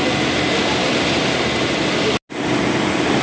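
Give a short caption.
Steady drone of the KM Wilis passenger ship's engines and machinery, with a faint steady hum through it.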